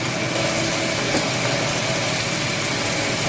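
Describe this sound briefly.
Batter-coated cauliflower florets deep-frying in hot oil, giving a steady, even sizzle of bubbling oil.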